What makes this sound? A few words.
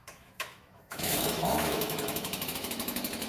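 leaf blower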